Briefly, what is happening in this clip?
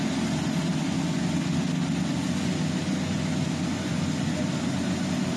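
Steady low mechanical drone of a stainless-steel continuous frying machine running, with the hum of its electric motors and pumps holding an even level throughout.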